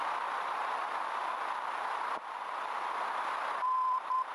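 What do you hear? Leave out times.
Radio static hiss through the aircraft's navigation receiver audio.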